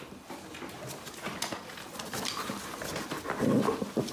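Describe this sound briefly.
Dogs and a puppy playing and jostling on a person's lap, with scratching and clicking of claws on cloth and floor.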